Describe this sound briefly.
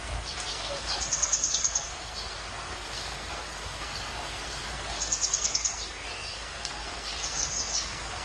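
Birds chirping over steady rain.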